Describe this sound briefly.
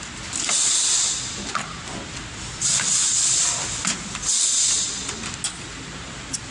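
Snap-on plastic link covers of a laser cutter's cable drag chain being pried open with a screwdriver: a string of irregular sharp plastic clicks and snaps, with bursts of scraping and rustling between them.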